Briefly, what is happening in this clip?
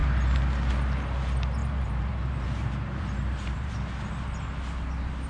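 Wind gusting through the bare forest and buffeting the microphone.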